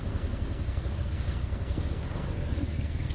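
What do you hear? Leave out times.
Motor vehicle engine running, with a steady, heavy low rumble.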